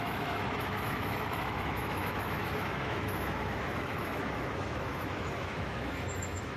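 Steady wind rush on the microphone and tyre noise from a bicycle riding along a paved road, easing a little in the second half.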